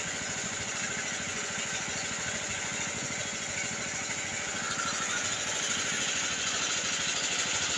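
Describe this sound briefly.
A small wooden boat's engine running steadily under way, a fast even putter, over a steady hiss.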